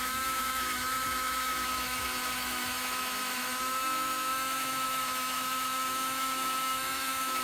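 Black+Decker 18 V cordless drill running at one steady speed, spinning a potato skewered on a wood bit against a hand peeler; its motor whine holds a single pitch throughout.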